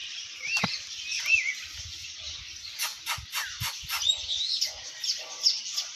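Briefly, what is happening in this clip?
Many caged birds calling at once: a constant high chatter of chirps, with clear whistled notes standing out.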